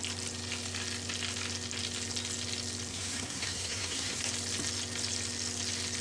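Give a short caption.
Pork belly deep-frying in oil in a stainless steel skillet: a dense, steady sizzle and crackle of bubbling oil, with a few sharper pops scattered through. A steady low hum runs underneath.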